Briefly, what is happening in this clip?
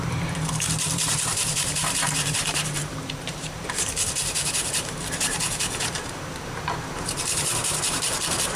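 Garlic cloves being rubbed quickly back and forth across a small handheld metal grater, shredding them fine.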